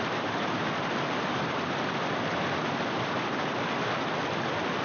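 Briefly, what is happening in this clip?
Small river rushing and cascading over rock ledges: a loud, steady rush of water.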